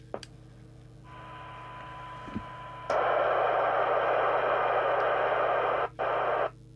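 CB radio receiver audio from the speaker of an SMC Oscar 1. A faint steady test tone with hiss comes up, then loud receiver hiss for about three and a half seconds as the squelch is opened. After a brief drop, the hiss cuts off suddenly as the squelch closes. A low hum sits underneath throughout.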